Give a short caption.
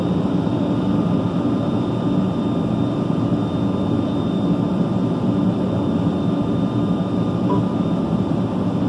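Steady low drone of vehicle engines running, with an even hum, heard from inside a vehicle's cab.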